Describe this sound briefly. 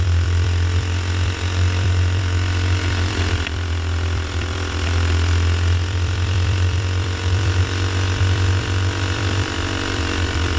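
Racing kart engine, a Rollin Dirty Racing build, running hard at speed.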